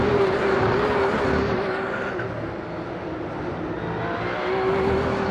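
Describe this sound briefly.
Racing car engines running hard as a group of race cars passes through a corner.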